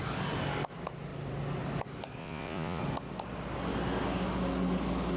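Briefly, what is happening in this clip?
Steady roadside traffic, over which come many quick, sharp slaps and clicks from a street massage, hands working on a bare back.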